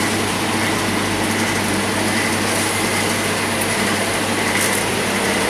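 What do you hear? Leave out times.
Steady mechanical hum and whirr of a charcoal basket chicken grill machine running.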